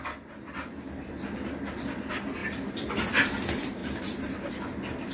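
A Rottweiler panting while playing, with a few light clicks and knocks from its movement and one brief, louder noisy burst about three and a half seconds in.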